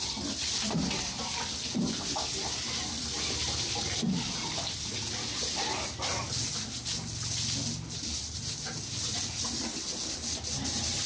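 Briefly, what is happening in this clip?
Three-month-old fattening pigs grunting in their pen while water from a hose sprays over them.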